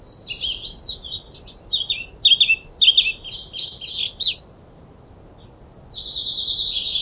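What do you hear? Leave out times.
Songbirds singing.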